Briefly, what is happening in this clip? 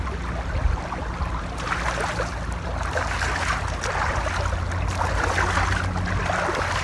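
Shallow river flowing over stones, a steady rushing.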